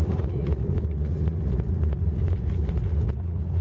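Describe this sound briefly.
Steady low rumble of a Boeing 737-900ER's engines and airflow, heard inside the cabin on final approach.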